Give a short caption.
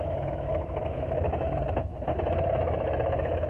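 Porter Cable scroll saw running steadily, its reciprocating blade cutting through quarter-inch MDF as the piece is turned along a curve.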